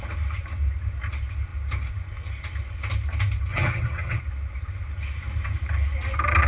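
Steady low rumble aboard a sportfishing boat at sea, with wind buffeting the microphone and a few scattered knocks. A brief louder hiss comes near the end.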